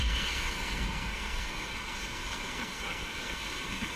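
Whitewater rapids rushing around a raft, a steady hiss of churning water. A brief loud burst at the very start, with a low rumble of wind or splash hitting the microphone.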